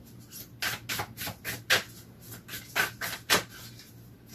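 Deck of oracle cards being shuffled by hand: a quick run of about a dozen short papery swishes over some three seconds.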